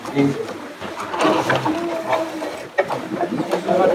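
Low murmur of voices in a room full of pupils, with a few light knocks and clicks.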